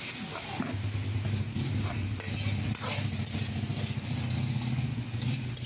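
Chopped garlic sizzling in hot oil in a wok, with a metal ladle scraping the wok as it is stirred. From about a second in, a steady low motor drone runs underneath.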